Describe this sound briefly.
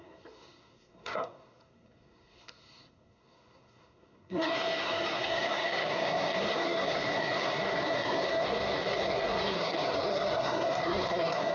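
A sharp click and a smaller one.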